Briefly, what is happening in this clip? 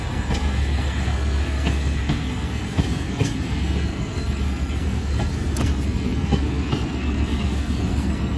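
Freight train rolling slowly past over a steady low diesel engine hum, its wheels clicking over rail joints.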